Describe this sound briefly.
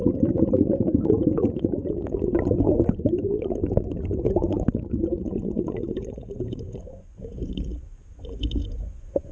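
Air bubbling and gurgling in a fish tank, heard with the microphone under water, from the bubbles streaming out of the toy deep-sea diver's helmet and air hose.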